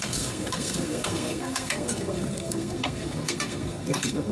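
Escamoles (ant larvae) frying with a steady sizzle in a stainless steel pan while a spoon stirs them, with sharp, irregular clicks about ten times.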